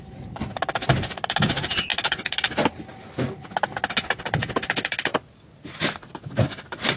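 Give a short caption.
Small hatchet paring a wooden spoon blank, a quick series of crackling scraping cuts in short runs.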